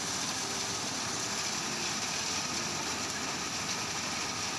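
Balkar B-546 combine harvester running steadily under load as it cuts rice: a dense, even noise from the engine and the moving cutting and threshing parts.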